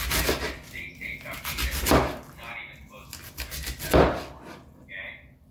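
Knife chopping on a wooden cutting board: a stretch of scraping at first, then two loud single chops about two seconds apart.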